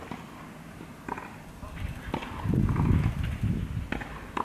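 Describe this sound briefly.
A few light clicks of the steel hex trap bar as it is gripped from a squat.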